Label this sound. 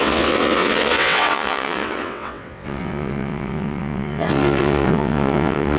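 gunfire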